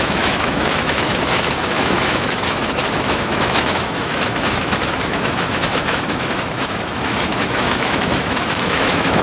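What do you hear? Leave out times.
Strong wind gusting against an Octagon Vanta pop-up hub tent, its fabric flapping and rattling in rapid, crackling strokes.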